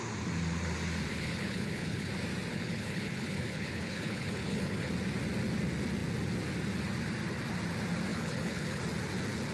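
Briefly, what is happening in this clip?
Blue Origin New Shepard's BE-3 liquid-hydrogen rocket engine firing at liftoff, a loud, steady noise that starts abruptly and holds without a break as the rocket climbs off the pad.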